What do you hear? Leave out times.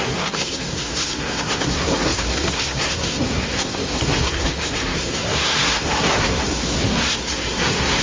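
Loud, steady rushing-air hiss with a low rumble from a car-wash air hose nozzle working inside a car's trunk, with uneven crackling and fluttering as the nozzle moves over the contents.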